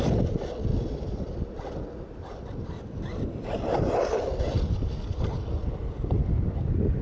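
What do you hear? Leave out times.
Wind buffeting the microphone as a steady rumble.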